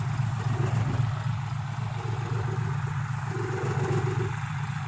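Isuzu NPR truck's diesel engine idling steadily through a newly fitted exhaust with a large polished stainless-steel tip.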